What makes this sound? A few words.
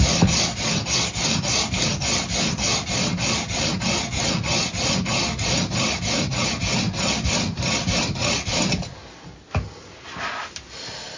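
sharpening stone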